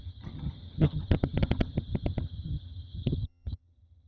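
Rapid clattering knocks and clicks from handling the opened LCD monitor's metal chassis and circuit board, about a dozen over two seconds. The sound cuts off abruptly near the end.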